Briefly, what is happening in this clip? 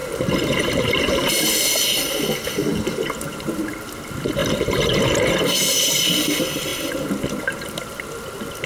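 Scuba diver breathing through a regulator underwater.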